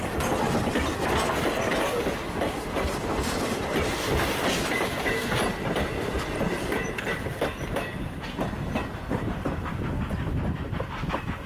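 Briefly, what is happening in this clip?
Passenger railroad coaches rolling past, their wheels clicking over the rail joints in a steady clickety-clack with a low rumble.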